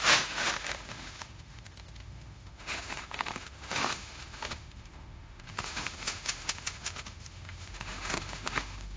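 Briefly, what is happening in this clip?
Dry fallen leaves crunching and crackling underfoot in irregular bursts.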